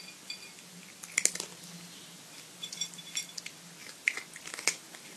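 A domestic cat chewing dry kibble, with crisp crunches in a few short bursts, the loudest about a second in and again around four to four and a half seconds in.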